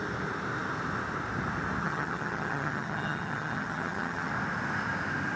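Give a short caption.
Steady road traffic noise from cars passing along a multi-lane city boulevard: an even rush of tyres and engines with no single vehicle standing out.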